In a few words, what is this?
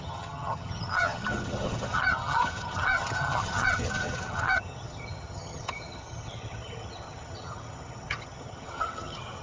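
bird flock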